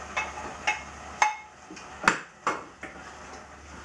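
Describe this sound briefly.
Pan of cod stew sizzling softly while fried potato cubes are scraped off a plate into it with a wooden spatula.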